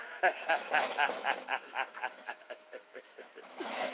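A man laughing heartily, a quick run of "ha-ha" pulses about five a second that fades away near the end.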